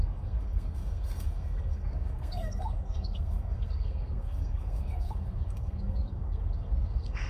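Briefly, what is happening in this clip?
Wind rumbling on the microphone.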